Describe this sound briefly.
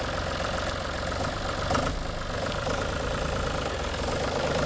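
The three-cylinder diesel engine of a 2004 John Deere 5320 tractor starting: a few faint clicks.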